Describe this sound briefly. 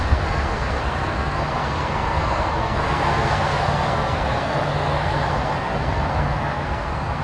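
Japan Airlines Boeing 787-8 Dreamliner's jet engines running.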